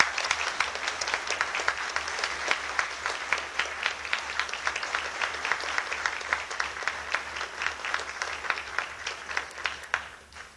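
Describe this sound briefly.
Audience applause.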